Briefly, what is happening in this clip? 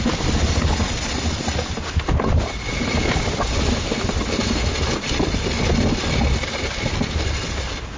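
A hand scrubbing an old, tarnished copper pipe clean along its length, a steady rubbing hiss.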